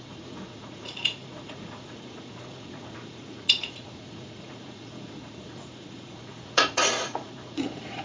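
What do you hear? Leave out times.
A metal measuring spoon clinking against a glass jar as salt is scooped out: a few separate clinks.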